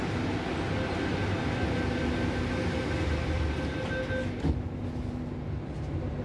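MTR C-Train doors closing: a steady door-closing warning tone sounds for about three and a half seconds, then the doors shut with a knock about four and a half seconds in, over the steady hum of the train car.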